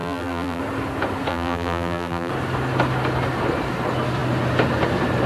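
Somerset & Dorset Joint Railway 7F 2-8-0 steam locomotive No. 53808 approaching along the track, its sound growing steadily louder, with a few sharp clicks from the wheels on the rails.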